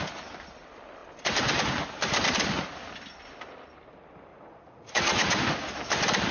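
Truck-mounted anti-aircraft gun firing at an aircraft in three bursts of rapid shots, each just over a second long, with the sound dying away between bursts.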